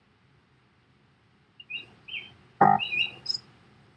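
A small bird chirping in short, high calls that start about two seconds in, after near silence, with one brief louder sound just before the three-second mark.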